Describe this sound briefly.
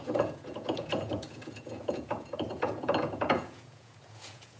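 Bursts of rhythmic scraping strokes on metal as the brake hub is cleaned up.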